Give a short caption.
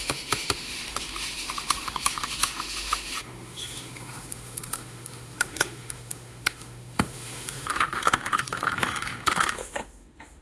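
Light clinks and taps of dishes and cutlery, with some hiss that may be pouring or running liquid. The background changes abruptly several times, as if separate short scenes were cut together.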